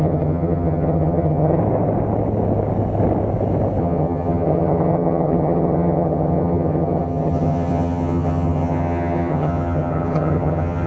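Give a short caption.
Honda CB650F's inline-four engine running at a steady cruise, heard through heavy wind rush on the onboard microphone.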